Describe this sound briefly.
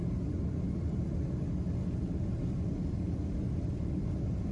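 Cabin sound of a Boeing 767-300 on its takeoff run and climb-out: a loud, steady jet-engine rumble at takeoff power.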